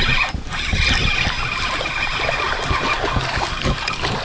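Small knocks and bumps on a plastic sit-on-top kayak, with faint water against the hull, as a spinning rod and reel are handled.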